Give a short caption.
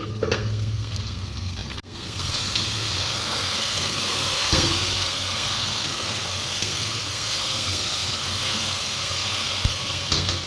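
Green beans sizzling as they are stir-fried in a metal kadai, with a metal spatula scraping and knocking against the pan.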